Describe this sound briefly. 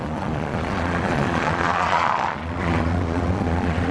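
Road traffic on a snowy street: the steady noise of cars and engines.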